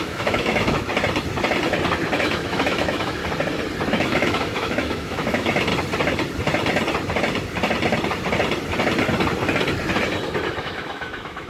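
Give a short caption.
Container freight train passing close by: the sound builds as the train approaches.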